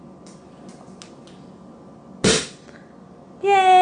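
Cork popping out of a sparkling wine bottle: one sharp pop about two and a half seconds in, after a few faint clicks as the cork is worked loose by hand. Near the end a person lets out a long, high-pitched celebratory "woo".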